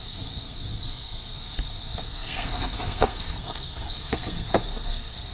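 A quiet pause filled by a faint, steady high-pitched trill or whine. A few soft clicks and a short rustle come through about midway.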